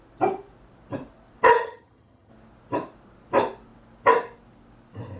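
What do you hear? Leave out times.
Young black Labrador puppy barking, most likely at her own reflection in a mirror.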